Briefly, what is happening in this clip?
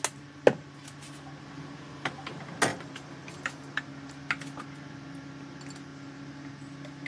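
Scattered light clicks and taps of a sauce bottle and dishes while plates of pork cutlet are sauced, over a steady low hum. The clicks are uneven.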